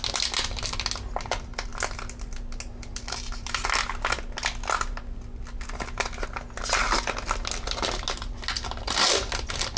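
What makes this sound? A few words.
foil wrapper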